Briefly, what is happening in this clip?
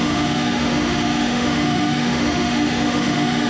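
Direct-flame drum coffee roaster running with a steady motor and fan hum.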